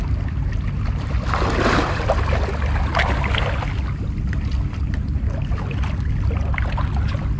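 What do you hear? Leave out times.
Small sea waves washing and splashing against the boulders of a rock breakwater.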